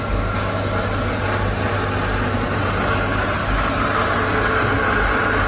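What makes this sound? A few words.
canister filter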